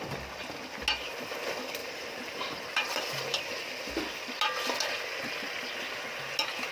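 A metal spoon stirring chopped green bananas (matoke) in a metal cooking pot, with several sharp clinks of the spoon striking the pot at uneven intervals.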